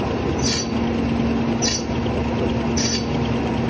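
Suga HSG-PB-4C-1100 automatic folder gluer running, carrying carton blanks through its belts and pressure roller. It gives a steady mechanical hum with a short, high hissing squeak about once a second.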